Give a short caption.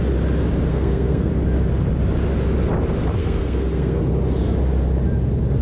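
Fishing boat's engine running steadily under way, with the wake rushing alongside and wind buffeting the microphone.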